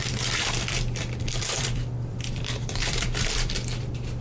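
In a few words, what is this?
card pack wrapper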